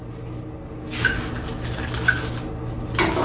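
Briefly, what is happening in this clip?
Hands handling a hair dryer's plastic nozzle attachments and packaging.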